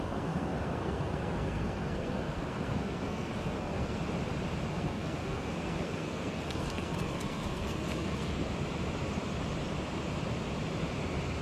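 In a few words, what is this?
waterfall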